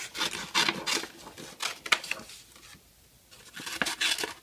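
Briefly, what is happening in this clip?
Scissors cutting through dark green construction paper: a run of short snips in clusters.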